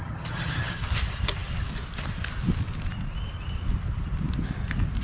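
Wind rumbling on the microphone, with a few scattered light clicks or footsteps. Faint short chirps, repeated a few times, come in near the end.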